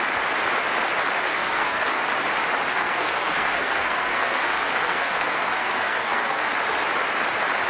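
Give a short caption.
Steady, sustained applause from a large theatre audience.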